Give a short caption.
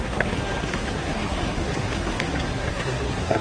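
Underwater ambience: a steady low rush with scattered small clicks and bubbling blips.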